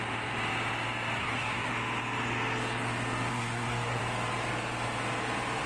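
Ready-mix concrete truck's diesel engine running close by: a loud, steady drone with a constant low hum underneath.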